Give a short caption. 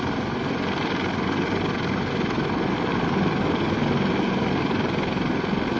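MH-53E Sea Dragon helicopter taxiing with its main rotor turning: a loud, steady mix of rotor noise and turbine whine from its turboshaft engines, with another helicopter's rotors turning close by.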